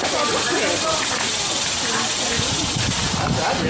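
A steady high-pitched hiss, with faint voice-like sounds scattered over it.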